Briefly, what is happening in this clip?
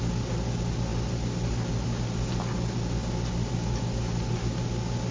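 Steady low hum, unchanging throughout.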